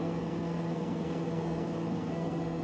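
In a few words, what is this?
motorcycle engine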